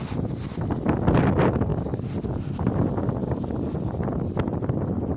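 Wind buffeting the phone's microphone: a steady low rumble that swells loudest about a second in.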